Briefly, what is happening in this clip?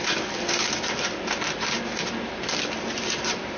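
Green floral foam round being pushed down onto the ends of plastic flex tubing, the tubes scratching and squeaking in the holes cut through the foam. The sound is an irregular run of short scratches and clicks.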